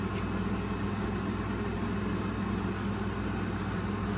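Steady low background hum with no change in pitch or level.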